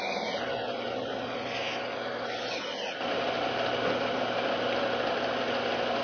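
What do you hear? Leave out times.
Benchtop belt-and-disc sander running, with driftwood pressed against its sanding belt giving a steady rasping hiss over the motor's hum.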